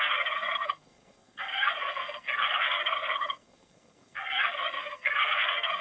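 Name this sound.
birds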